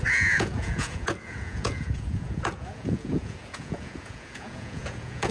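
Large machete-like knife chopping fish on a wooden log chopping block: several sharp chops in the first three seconds, then one more after a pause. A crow caws once at the start.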